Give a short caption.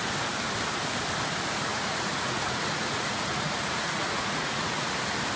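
Steady rush of a waterfall: white water cascading down wet rock slabs.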